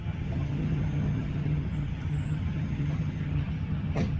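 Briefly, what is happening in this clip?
Low, steady rumble of a motor vehicle's engine running.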